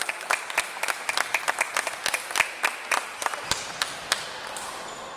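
A few people clapping: scattered, irregular claps that thin out and stop about four and a half seconds in.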